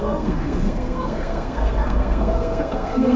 ballade dans le marche couvert de saint pierre de la reunion